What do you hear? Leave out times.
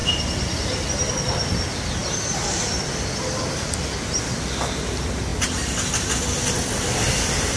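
Outdoor street ambience: a steady low rumble of road traffic, with a few faint high chirps.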